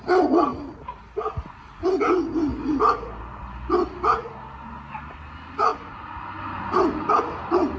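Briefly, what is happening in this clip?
A dog barking repeatedly, over the low rumble of a garbage truck's engine that grows louder as the truck approaches.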